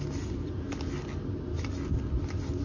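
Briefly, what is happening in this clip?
Baseball trading cards being slid and flipped through by hand.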